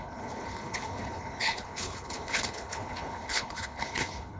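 Light handling sounds: a few short, sharp rustles and clicks as things are picked up and moved by hand.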